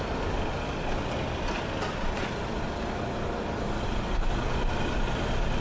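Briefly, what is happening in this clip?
A heavy motor vehicle such as a bus running near the street.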